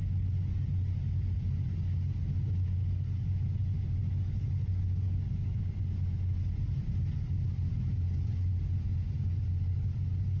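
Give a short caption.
Steady low rumble of a Boeing 777 heard inside the passenger cabin during descent.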